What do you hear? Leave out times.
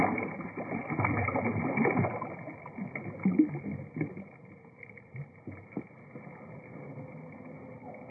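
Water splashing and sloshing as a big bass is let go and swims off, slowed down so that it sounds deep and drawn out.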